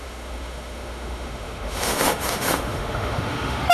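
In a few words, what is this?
train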